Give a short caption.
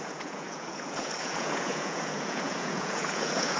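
Small sea waves washing and lapping in shallow water, with wind on the microphone.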